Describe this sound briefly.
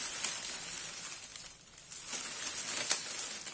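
Dry alang-alang (cogon grass) rustling and a clear plastic bag crinkling as handfuls of the grass are stuffed into it, in irregular bouts of handling.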